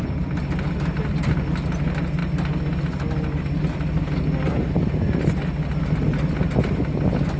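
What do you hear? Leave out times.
Vehicle driving slowly off-road through grass and brush.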